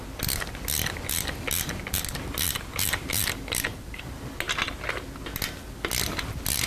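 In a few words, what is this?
ratchet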